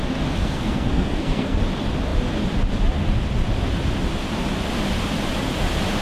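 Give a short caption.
Steady wash of ocean surf with wind buffeting the microphone, deepest at the low end; no distinct engine note stands out.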